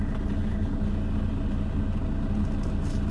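Mercedes-Benz Citaro facelift city bus idling at a standstill: a steady, even engine hum.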